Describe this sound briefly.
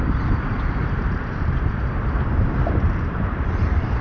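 Steady outdoor noise: a low rumble with hiss above it, unchanging throughout, with no distinct event.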